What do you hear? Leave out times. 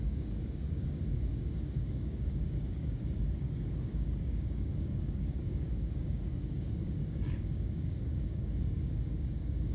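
Steady low rumble of a Boeing 737's jet engines and rushing airflow, heard from inside the passenger cabin as the airliner descends.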